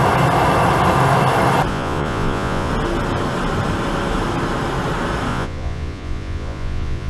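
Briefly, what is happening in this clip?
Forced-air kiln burner and electric blower running, a steady rushing flame noise over a low hum.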